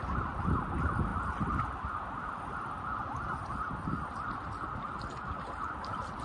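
Spinning reel being wound steadily, giving a wavering whir that stops near the end, with a few low thumps underneath.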